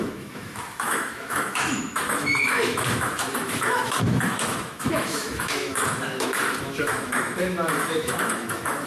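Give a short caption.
Table tennis balls clicking off bats and the table in rapid rallies, with more ball strikes from other tables at once. Indistinct voices run underneath.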